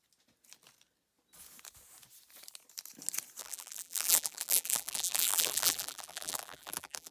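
Foil wrapper of a 2018 Donruss racing card pack being pulled open and crinkled by hand, along its pre-cut edge. It starts about one and a half seconds in, is loudest in the middle and thins out near the end.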